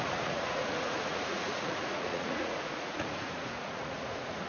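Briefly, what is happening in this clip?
Steady wash of water splashing and churning as kayak paddles work the pool, echoing through an indoor pool hall.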